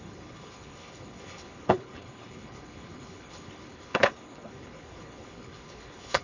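Irregular sharp knocks: a single one about one and a half seconds in, a quick double knock near the middle, and a few more near the end, over a faint steady hiss.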